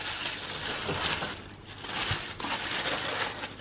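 Tissue paper rustling and crinkling as hands unfold it, the rustle rising and falling several times.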